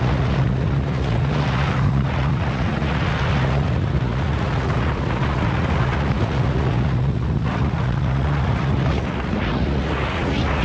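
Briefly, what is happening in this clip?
Kawasaki ZX-14R's inline-four engine running at a steady pitch while under way, over a broad rushing noise.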